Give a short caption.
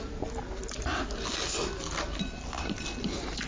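Close-up eating sounds from fried chicken and noodles: biting, chewing and lip smacking, with many short crisp clicks and crunches scattered throughout.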